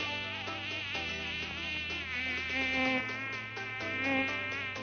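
Mosquito's high whining buzz, its pitch wavering slightly throughout, over a low steady hum.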